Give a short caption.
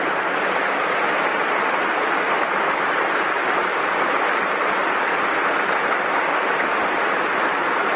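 Mountain stream rushing over rocks through shallow rapids: a steady, loud rush of water.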